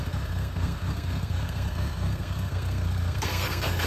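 Harley-Davidson Night Train's V-twin engine idling steadily. About three and a half seconds in, a louder, rougher noisy burst with sharp crackles sets in.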